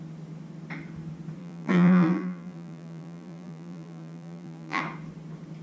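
A man clearing his throat: one loud, rasping clear about one and a half seconds in, then two shorter throat sounds about four and a half and five and a half seconds in, over a steady low hum.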